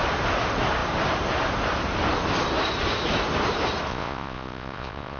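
Shinkansen bullet train passing close by at high speed: a loud rush of air and wheels with a quick regular pulsing as the cars go by. It fades away over the last couple of seconds.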